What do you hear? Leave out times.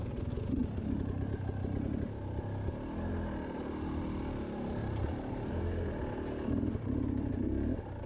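Husqvarna enduro dirt bike engine, fitted with an FMF exhaust, pulling along a trail. The throttle is opened and closed in repeated short bursts, so the engine note keeps rising and dropping.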